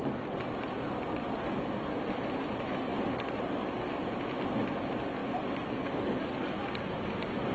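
Electric commuter train running at speed, heard from inside the carriage: a steady rumble of wheels on the rails, with a few faint clicks near the end.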